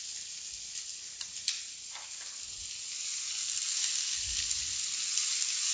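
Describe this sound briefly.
Chopped red and yellow capsicum sizzling as it fries in oil in a pan.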